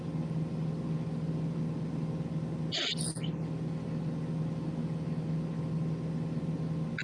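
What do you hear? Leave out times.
Steady low electrical hum and background hiss.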